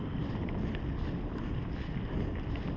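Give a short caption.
Wind buffeting a GoPro's microphone and mountain bike tyres rumbling over a dirt forest singletrack at speed, a steady, loud noise with a few sharp ticks through it.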